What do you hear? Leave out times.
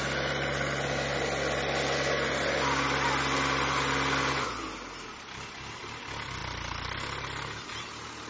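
Sonalika DI 750 tractor's diesel engine running steadily as it pulls a brick-mud mixing trailer.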